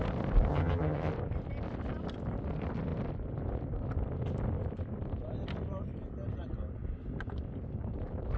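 Wind buffeting the microphone, with a few sharp clicks of loose stones knocking together as they are lifted and stacked onto a dry-stone wall.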